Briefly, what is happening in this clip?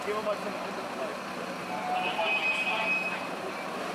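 Fire truck engine running steadily at the fire scene.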